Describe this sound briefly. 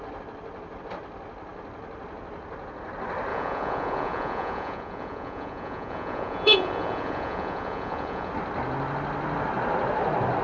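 Motorcycle engine running at low speed.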